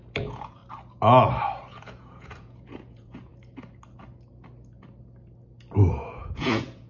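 A man's loud, voiced exhales and groans as his mouth burns from very hot sauce: one about a second in, then a few more near the end, with faint small clicks between them.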